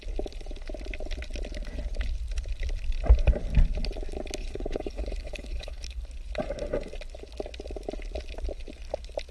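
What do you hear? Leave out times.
Water bubbling and gurgling over a steady low rumble, with constant fine crackling.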